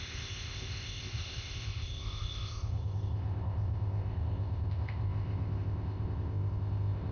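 A passing train gives a high, steady metallic squeal made of several tones for about three and a half seconds. After that the squeal stops and a steady low rumble of the train continues.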